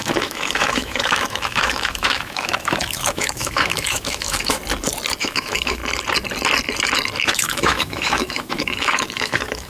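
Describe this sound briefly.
Close-miked wet chewing and mouth sounds of a person eating dumplings: a dense, continuous run of small wet clicks and smacks.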